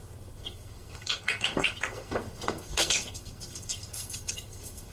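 Timneh African grey parrot making a quick run of short clicks and brief chirps from about one and a half to three and a half seconds in, with a few fainter clicks after, over a faint steady hum.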